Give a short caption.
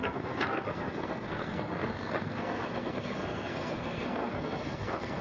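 Motorcycle riding at speed on a road: a steady engine drone under heavy wind rushing over the microphone.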